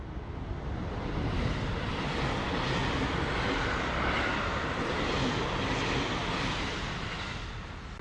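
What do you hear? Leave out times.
Seibu 001 series Laview electric limited express trains running past at speed: wheel-on-rail noise with a deep rumble swells and fades.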